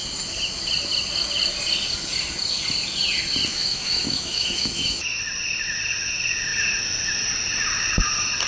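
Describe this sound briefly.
Steady outdoor insect chorus of high-pitched pulsing trills.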